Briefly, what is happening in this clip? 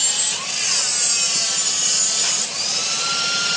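Power tool working wood, a high-pitched motor whine over hiss.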